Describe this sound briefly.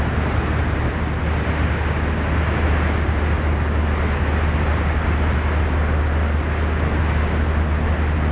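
Jabiru J160's four-cylinder Jabiru 2200 engine and propeller droning steadily in flight, with heavy wind rush over the externally mounted camera.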